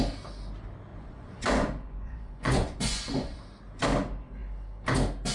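Segmented chiropractic drop table (Thompson technique) clacking as its drop section falls under quick hand thrusts to the lower back: about six sharp clacks, some in quick pairs.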